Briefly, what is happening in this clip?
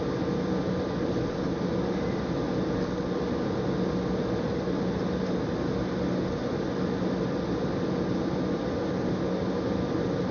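Cabin noise inside an Embraer 190 taxiing: its CF34-10E turbofan engines running at low taxi power, a steady rumble with several steady humming tones.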